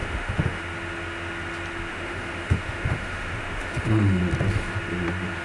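Computer keyboard keys clicking a few times as a short word is typed, over a steady electrical hum. A low voice murmurs briefly after the midpoint.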